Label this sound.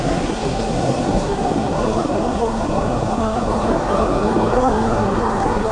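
ocean waves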